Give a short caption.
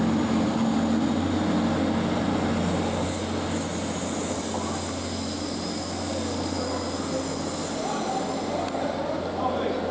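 TransPennine Express Class 185 diesel multiple unit pulling away from a station platform.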